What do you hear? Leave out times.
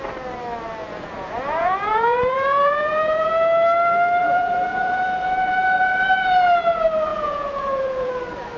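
A wailing siren in slow cycles: it falls away.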